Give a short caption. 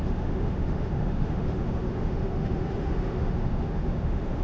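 Inside a delivery truck's cab at steady motorway speed: an even engine drone with tyre and road noise. A few faint clicks come through it.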